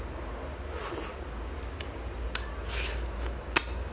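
Close-up mouth sounds of fish curry and rice being eaten by hand: wet chewing, smacking and sucking at a piece of fish. A few sharp smacks come through, the loudest near the end, over a steady low hum.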